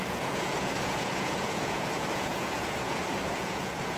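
Rain falling steadily, an even hiss of water.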